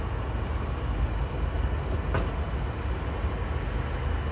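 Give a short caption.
Diesel engine of a Doosan wheeled hi-rail excavator running steadily with a low rumble while the machine works on the track.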